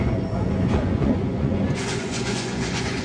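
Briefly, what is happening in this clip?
Narrow-gauge train in motion.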